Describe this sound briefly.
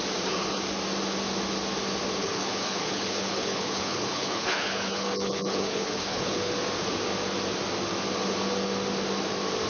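Electric centrifugal water pumps of an aquarium life support filtration system running, a steady mechanical drone with a low hum.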